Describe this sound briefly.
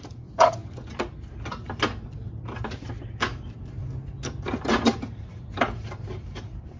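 Irregular sharp clicks and knocks of metal parts and tools being handled at a Toro Recycler 22 mower's rear drive transmission during a drive belt change. The clicks often come in quick runs, with a steady low hum underneath.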